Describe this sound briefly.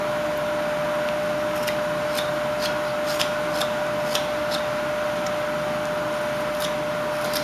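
Carving knife slicing chips off a wooden block.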